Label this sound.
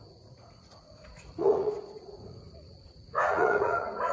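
dog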